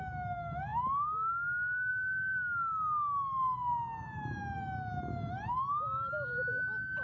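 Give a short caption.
Police car siren on a slow wail. The pitch climbs quickly.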